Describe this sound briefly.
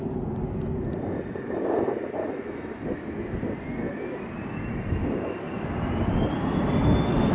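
Gulfstream G200 business jet's twin Pratt & Whitney Canada PW306A turbofans spooling up to takeoff power.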